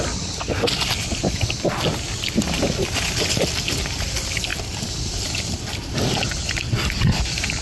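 Piglets grunting in many short, soft grunts while rooting in the dirt and eating treats from a hand. The loudest grunts come about a second in and near the end.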